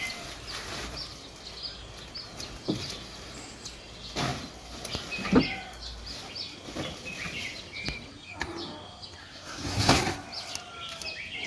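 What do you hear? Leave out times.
Small birds chirping and twittering in short calls throughout, over the rustle of fresh greens and sheep feeding from a metal tray. A few sharp knocks stand out.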